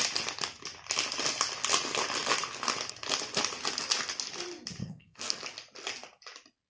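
Clear plastic bag of dry cat-food kibble crinkling and rustling with many small clicks as it is handled, snipped open with scissors and pulled apart. The sound breaks off briefly near the end.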